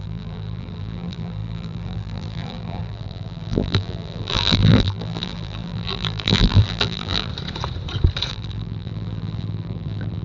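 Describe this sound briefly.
Dirt bike engine running at low, steady revs while creeping through dense undergrowth.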